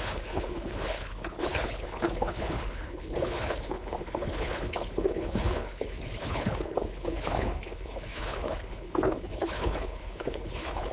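Gloved hands tossing and mixing seasoned chopped vegetables in a large aluminium pot: a continuous irregular rustling of the pieces, with many small clicks and taps as they hit one another and the pot.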